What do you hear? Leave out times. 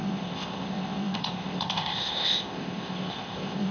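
A few scattered clicks of a computer mouse and keyboard, irregularly spaced.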